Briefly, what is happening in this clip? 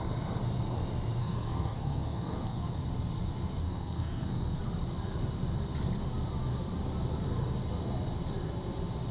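Steady, high-pitched chirring of insects, with a low rumble underneath and a few brief knocks.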